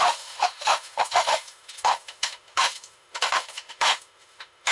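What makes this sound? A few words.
impact tool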